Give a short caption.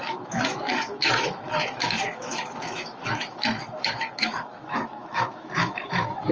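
Hand-cranked honey extractor being spun.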